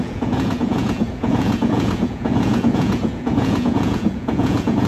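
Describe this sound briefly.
A WDP4B diesel locomotive sounds its horn, a chord of steady tones that drops in pitch as it passes.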